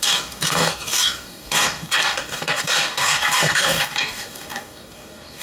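A spatula clattering and scraping against a frying pan and a plate as pancakes are lifted out: a quick run of sharp clinks with short metallic ringing that stops about four and a half seconds in.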